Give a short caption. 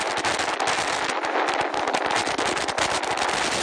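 Hurricane-force wind buffeting the microphone: a loud, continuous rush broken by dense crackling, over the noise of heavy breaking surf.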